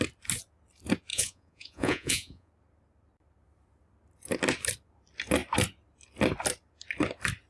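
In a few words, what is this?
slime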